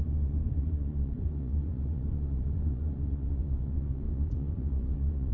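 Steady low rumble of a vehicle driving at road speed, engine and road noise heard from the driver's seat.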